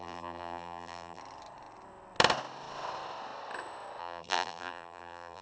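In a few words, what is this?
pistol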